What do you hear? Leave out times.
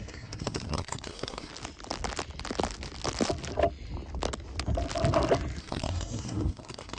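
Firewood rounds being tossed, thudding down one at a time.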